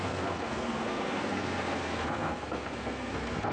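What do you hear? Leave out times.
A small bush plane's piston engine and propeller droning steadily from inside the cockpit on approach.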